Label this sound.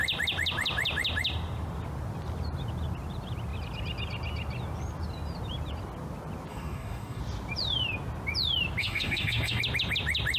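geese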